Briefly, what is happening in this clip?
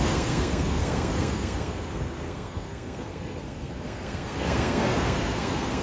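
Pacific Ocean surf.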